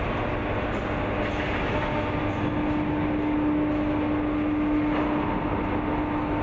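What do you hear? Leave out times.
Steady machine noise of a large industrial hall.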